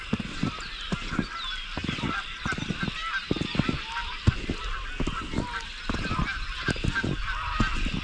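A lively chorus of many birds calling at once, short overlapping calls and little rising and falling notes. Underneath, irregular soft footsteps in snow, about two a second.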